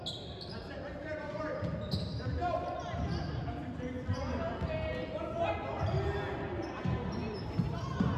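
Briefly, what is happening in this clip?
Basketball game on a gym's hardwood court: the ball dribbling and bouncing on the floor in repeated thuds, among the shouts of players and spectators, echoing in the large hall.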